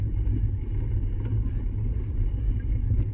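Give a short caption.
Wind rumbling steadily on a camera microphone carried by a cyclocross racer while riding, with scattered clicks and knocks from the bike over rough ground.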